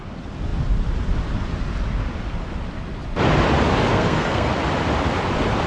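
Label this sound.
wind, stream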